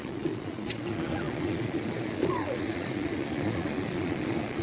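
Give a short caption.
Steady rushing outdoor background noise.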